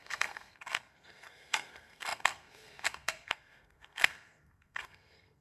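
A 2x2 Rubik's Cube being turned by hand, its plastic layers clicking and clacking with each twist in an irregular run of a few clicks a second as the same two turns are repeated. The clicks stop about four and a half seconds in.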